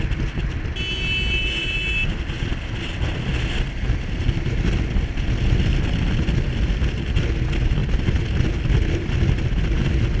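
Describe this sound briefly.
Honda Transalp XL700V's V-twin engine running steadily at motorway cruising speed, mixed with heavy wind rush.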